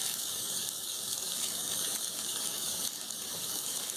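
Steady sizzle of oil in a frying pan, with crumbled boiled potatoes frying among onions and spices.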